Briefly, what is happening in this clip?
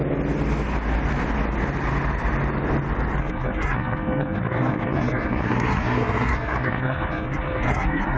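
Road traffic passing close by, engines running steadily.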